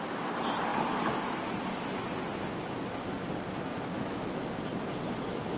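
Steady city street traffic noise from passing cars and engines, swelling briefly about half a second in.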